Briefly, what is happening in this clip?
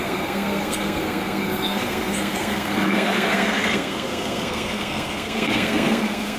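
Metalworking machinery running steadily.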